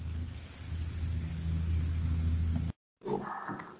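A low, steady hum comes over a video-call line from an open microphone and cuts off suddenly about three seconds in. A brief voice-like sound follows near the end.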